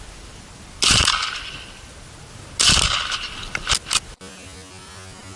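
Two shotgun shots from an Akdaş 212 S, about two seconds apart, each dying away briefly, followed by two sharp clicks. A faint steady hum comes in near the end.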